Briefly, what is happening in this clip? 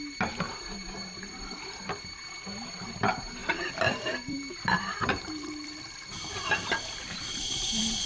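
Scattered light clicks and knocks, like small hard objects or glass being handled.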